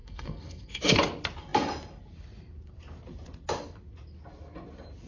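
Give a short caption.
A large clear plastic drafting triangle being set down and slid into place on the paper against a parallel straightedge.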